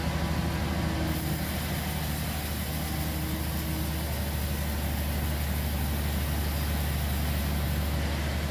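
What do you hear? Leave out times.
Sawmill log band saw running steadily, with a constant machine hum and hiss.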